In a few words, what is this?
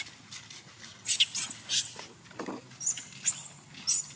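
monkey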